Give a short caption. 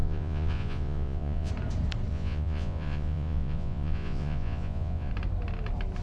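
Volvo B9TL double-decker bus under way, heard from inside: a heavy engine rumble with a faint whine rising and falling in pitch.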